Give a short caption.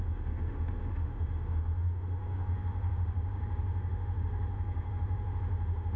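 Cessna F150L's four-cylinder Continental O-200 engine and propeller in flight, running steadily at an even pitch.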